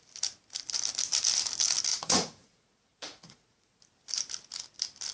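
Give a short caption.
A 3x3 speed cube being turned fast by hand: its layers clack in short flurries of rapid turns separated by brief pauses.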